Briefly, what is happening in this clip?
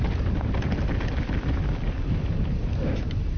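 Mountain bike riding fast down a dirt trail: wind buffeting the on-bike camera's microphone as a heavy, steady low rumble, with tyre noise and frequent short rattles and knocks from the bike over bumps.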